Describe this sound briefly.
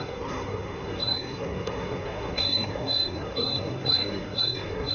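Touch-control glass cooktop beeping as the stove is switched on with repeated taps on its controls. It gives short, high single beeps.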